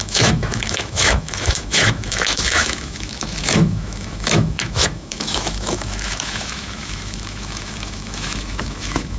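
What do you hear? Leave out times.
Hands stretching, folding and squeezing a large mass of thick, sticky slime, giving irregular clicks and pops as it is pulled apart and pressed.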